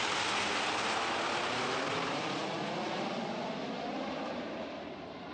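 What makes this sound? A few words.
jet aircraft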